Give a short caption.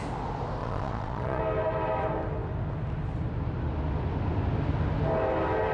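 GE diesel-electric freight locomotives approaching and passing.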